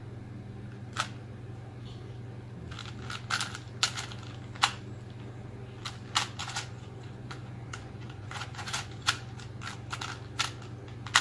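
Plastic 3x3 Rubik's Cube being twisted by hand: irregular clicks and clacks as the layers turn, a single one early, then quick runs of turns from about two and a half seconds in. A faint steady hum sits underneath.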